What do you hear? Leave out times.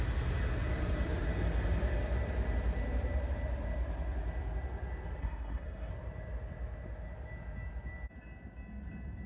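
Freight train of tank cars rolling past.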